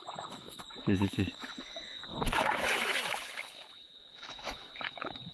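A single sharp splash in shallow stream water among rocks about two and a half seconds in, trailing off over about a second.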